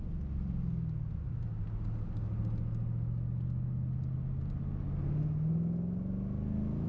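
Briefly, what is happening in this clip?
Ford Mustang engine heard from inside the cabin while driving. Its pitch climbs under acceleration and drops back at gear changes a few times, with steadier cruising in between.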